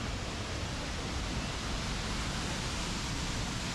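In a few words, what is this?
stream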